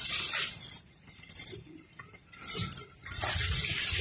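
Rustling and crunching of an uprooted peanut plant's leaves, stems and soil-caked roots as it is handled and shaken, in a few short bursts and then a steadier rustle over the last second.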